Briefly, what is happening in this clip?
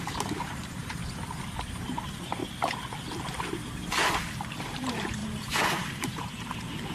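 Muddy ditch water being bailed with a bucket: sloshing as each bucketful is scooped.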